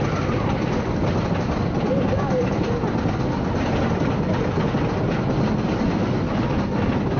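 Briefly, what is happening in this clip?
Wooden roller coaster train being hauled up its chain lift hill: a steady, continuous clatter of the lift chain and anti-rollback dogs under the cars, with riders' voices now and then.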